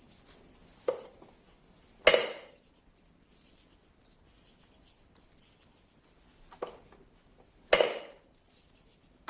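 Four short, sharp knocks of kitchen handling on a counter and wooden cutting board, the loudest about two seconds in and another about a second before the end, between faint handling sounds while salt is sprinkled by hand over raw pork fillets.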